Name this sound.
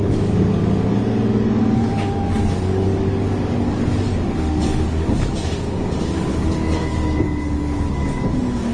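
bus engine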